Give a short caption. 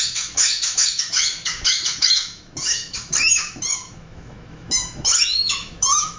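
Blue spiky rubber squeaky ball squeaking shrilly over and over in quick runs as a puppy bites and chews it.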